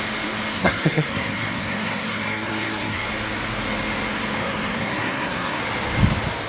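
Steady mechanical hum of an idling car, with a faint thin whine over it. Three quick knocks come about a second in, and a louder single thump comes near the end.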